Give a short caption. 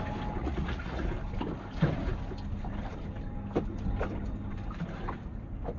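Wind rumbling on the microphone, with scattered clicks and knocks from handling a wire-framed crab pot as crabs are pulled out of it.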